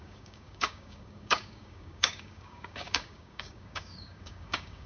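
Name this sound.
clicks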